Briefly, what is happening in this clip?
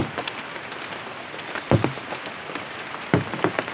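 Scattered sharp taps and drips at irregular intervals, sometimes one alone and sometimes a quick cluster of several, over a faint steady hiss.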